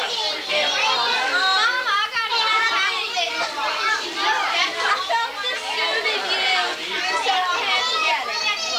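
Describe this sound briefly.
A group of children talking and calling out over one another, high-pitched and lively, with rising and falling squeals among the voices.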